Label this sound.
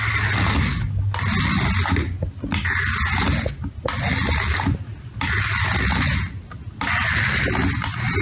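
toy mouse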